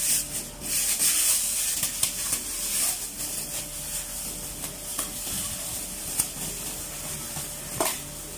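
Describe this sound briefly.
Thin plastic film rustling and crinkling as it is handled and pressed over a mixing bowl.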